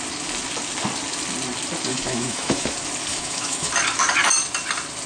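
Breaded pollock fillets sizzling steadily as they shallow-fry in oil in a skillet. Over it, a spoon stirs and clinks in a small glass bowl of mayonnaise and garlic, with a few short bright clinks about four seconds in.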